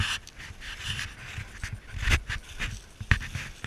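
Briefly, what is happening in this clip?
Dog panting hard close to the microphone, breath after breath, with scattered low thumps and rustles of movement over dry leaves.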